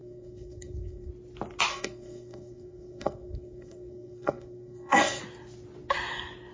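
Handling noise: a few scattered clicks and rustles of an object being handled and put on, the loudest about four and a half seconds in. Under it runs a faint steady low hum.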